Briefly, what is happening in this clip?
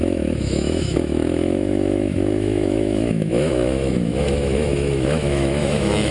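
Kawasaki motocross bike's engine revving up and falling back over and over as the rider works the throttle, with clatter from the bike over rough ground.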